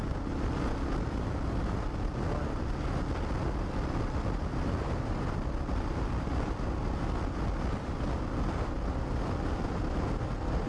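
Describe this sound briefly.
Motorcycle riding on the open road.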